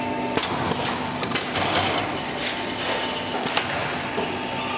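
Grassland fence weaving machine running: a steady mechanical hum with irregular sharp knocks, the loudest about four seconds in.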